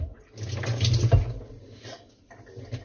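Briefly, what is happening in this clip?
Eggs frying in oil in a non-stick pan, sizzling unevenly.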